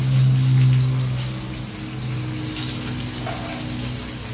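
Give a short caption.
Hot cooking oil sizzling and crackling steadily as fish pieces fry.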